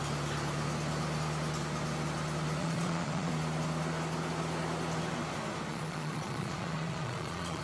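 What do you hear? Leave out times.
Vintage farm tractor engine idling steadily.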